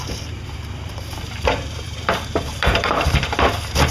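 Knocks and clicks of the Stihl TS 420 cut-off saw's belt arm assembly being slid off its mounting studs and handled, starting about a third of the way in and coming thickest in the second half.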